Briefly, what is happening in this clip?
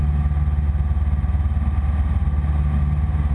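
Piper PA-15 Vagabond's small piston engine and propeller running steadily in cruise flight, a loud, even drone heard from inside the cockpit.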